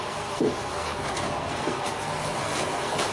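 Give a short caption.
Bench chisel pushed by hand through pine, quiet scraping cuts as chips are pared away.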